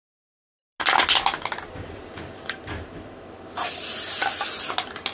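Aerosol spray adhesive being sprayed onto the back of a paper print: a steady hiss of about a second near the end. It follows a run of loud clicks and knocks a little after the start.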